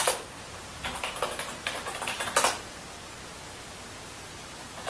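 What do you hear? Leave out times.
Typing on a computer keyboard in several short bursts of key clicks, each burst set off by a single louder keystroke.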